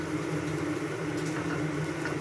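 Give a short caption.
Spice paste frying in oil in a metal kadai, stirred and scraped with a metal spatula.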